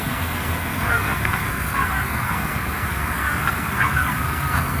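Canada geese honking, many short overlapping calls starting about a second in, over a steady low wind rumble on the microphone.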